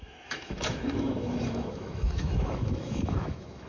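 An automatic glass door opening, with a couple of sharp clicks about half a second and a second in, then footsteps and low rumble as the person walks out.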